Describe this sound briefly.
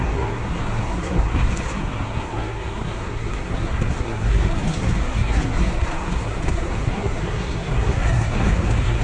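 GE CC 206 diesel-electric locomotive running, heard from its cab: its eight-cylinder GE 7FDL diesel gives a steady low rumble, mixed with wheels rolling on the rails and a few faint clicks from rail joints.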